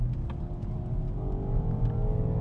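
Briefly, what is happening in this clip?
Porsche Cayenne Turbo's twin-turbo V8 heard from inside the cabin at circuit speed, over heavy road and tyre noise.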